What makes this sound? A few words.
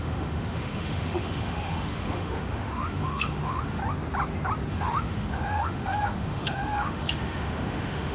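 guinea fowl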